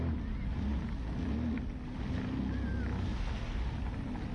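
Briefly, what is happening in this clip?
Jet ski engine running at low speed, its pitch swelling up and down again and again.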